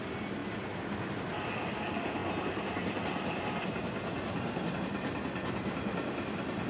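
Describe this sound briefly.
Double-stack intermodal well cars of a freight train rolling past, a loud steady rumble of wheels clacking on the rails.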